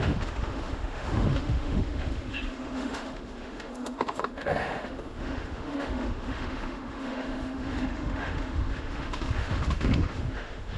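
Mountain bike rolling fast downhill on a dirt and rock trail: tyre rumble with rattles and knocks from the bike over bumps, a steady buzz underneath, and wind buffeting the microphone.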